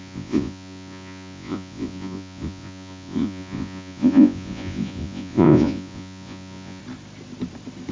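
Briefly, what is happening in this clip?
Scattered small clicks and taps of a plastic trimming tool and fingers handling the metal chassis of a CB radio while tuning its coil cores.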